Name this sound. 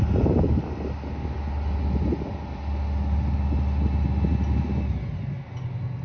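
fire truck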